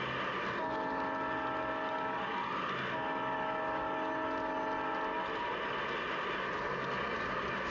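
A G-scale model diesel locomotive running along its track, heard from on top of it, with a steady running noise of motor and wheels. A chord horn sounds twice: a blast of almost two seconds starting about half a second in, then a longer one after a short gap.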